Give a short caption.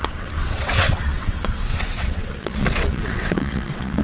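Wind buffeting a helmet-mounted action camera's microphone as a steady low rumble, with distant voices calling across the field.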